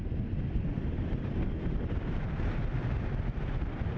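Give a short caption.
Wind buffeting the microphone of a camera riding on a moving car, a loud, steady, low rumbling rush with road noise under it.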